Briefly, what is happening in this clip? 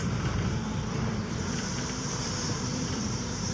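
Steady engine rumble and road noise of a vehicle driving along, heard from on board.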